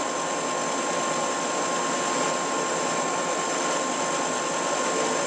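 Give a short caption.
Drill press motor running steadily with a small drum bit spinning in a slot in a wooden workpiece: an even machine hiss with a faint steady whine.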